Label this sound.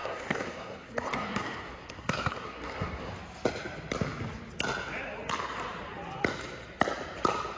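pickleball paddle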